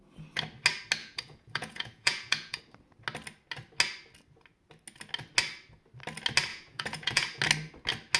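Textima sewing machine's foot lifter latch being worked repeatedly: a run of sharp metal clicks and clacks, irregular and often in quick pairs, as the latch catches and releases.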